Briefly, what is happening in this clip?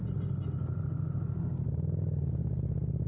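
Parallel-twin motorcycle engine running under way, recorded raw without wind noise. The engine note holds fairly steady with a few small rises and falls in pitch.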